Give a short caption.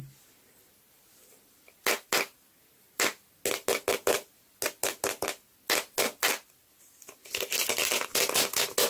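Fingers tapping and clicking on hard plastic lollipop capsules.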